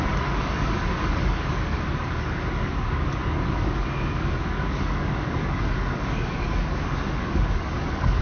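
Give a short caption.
Steady road and engine rumble inside a moving car's cabin.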